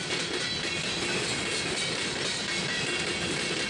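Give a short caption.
Empty coal hopper cars of a freight train rolling past, their steel wheels clicking and clattering steadily on the rails over a continuous rumble.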